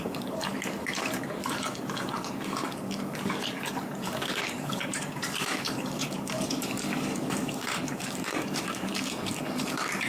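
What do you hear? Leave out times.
Doberman chewing and crunching through a whole raw chicken, bones and all, in irregular bites, over a steady low hum.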